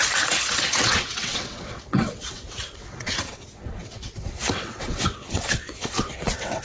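Foil wrapper of a Pokémon booster pack crinkling loudly for about a second and a half as it is opened, then the cards being handled and slid through by hand, with scattered soft clicks and rustles.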